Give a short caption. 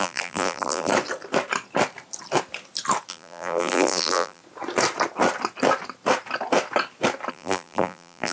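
Close-miked chewing of crisp cucumber and onion salad: many crunches and wet mouth clicks.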